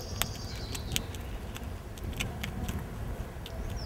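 Coypu gnawing on a lollipop and its plastic stick, its teeth making scattered sharp clicks and crunches. A thin high whistle sounds for about the first second, and a short falling whistle comes near the end.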